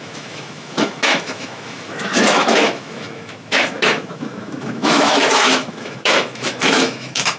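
Irregular knocks, bumps and short scrapes, about a dozen spread over the seconds, with a longer scrape about four and a half seconds in.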